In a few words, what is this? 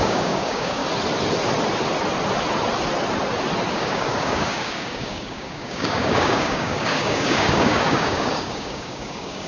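ocean waves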